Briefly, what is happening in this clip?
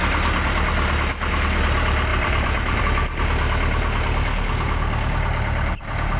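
Massey Ferguson 2168 combine harvester running steadily.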